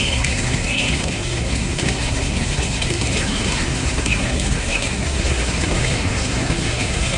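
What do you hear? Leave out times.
Small garden fountain splashing steadily into a water-lily pond, with a few faint short chirps over it.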